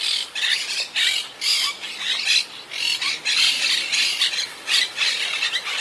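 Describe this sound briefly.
A flock of monk parakeets (Quaker parakeets) calling.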